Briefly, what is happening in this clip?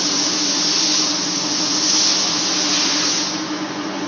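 Large lathe facing a big steel flange: a steady machine hum with two low tones runs throughout.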